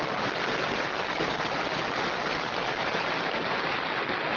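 Heavy rain falling in a downpour, a steady even hiss.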